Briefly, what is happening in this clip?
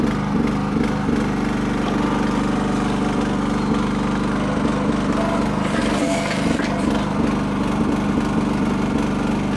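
Small gasoline engine of a towable mini backhoe running steadily as the operator works the hydraulic digging arm.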